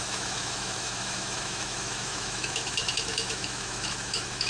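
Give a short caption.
Chicken tenders sizzling in a hot frying pan as jarred alfredo sauce is poured over them.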